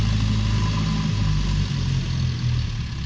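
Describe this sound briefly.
JCB backhoe loader's diesel engine running.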